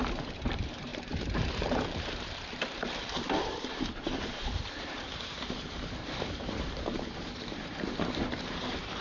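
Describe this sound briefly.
Giant Trance 29 full-suspension mountain bike ridden over leaf-covered singletrack: tyres crunching through dry leaves, with frequent clicks and knocks from the bike passing over roots and rocks.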